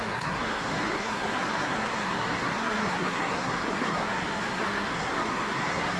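Creek water running steadily over a rocky riffle, an even rushing noise, with a faint click about half a second in.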